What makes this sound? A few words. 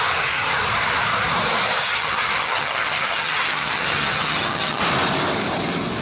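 jet engine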